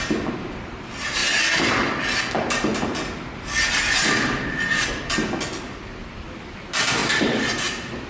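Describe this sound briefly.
Saber fencing drill: two fencers' blades meeting in thrust and parry.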